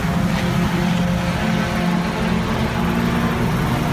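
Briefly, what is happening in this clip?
A vehicle engine running steadily, with a constant low pitch.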